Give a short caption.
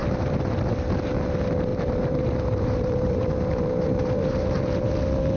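Yamaha R3 parallel-twin engine with an aftermarket full exhaust pulling hard at highway speed, its note holding fairly steady with a slight dip and rise in pitch as the bike gains speed from about 110 to 130 km/h. Heavy wind buffeting on the microphone runs under it.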